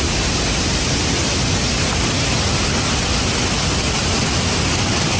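Steady rushing of falling water, an even roar that holds unchanged throughout.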